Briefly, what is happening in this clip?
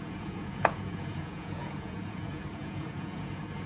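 Kitchen knife slicing through a block of halloumi on a wooden cutting board, each slice ending in a short sharp tap of the blade on the board.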